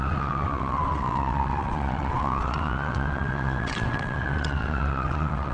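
An emergency vehicle's siren wailing: one tone slides slowly down, climbs back up about two seconds in, and starts falling again, over a low, steady traffic rumble.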